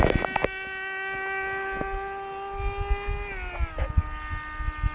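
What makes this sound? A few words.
RC airplane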